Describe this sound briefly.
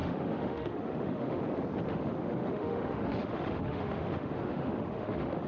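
Steady wind rushing over the microphone of a moving motorcycle, with the bike's running noise blended in underneath.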